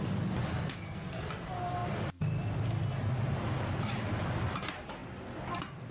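Yakisoba noodles frying on a flat steel griddle, a continuous sizzle with metal spatulas scraping and clinking on the griddle as the noodles are tossed and mixed with vegetables. A steady low hum runs underneath.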